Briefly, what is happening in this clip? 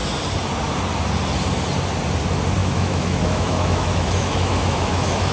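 Steady hiss of rain with road traffic; a vehicle passes on the wet road.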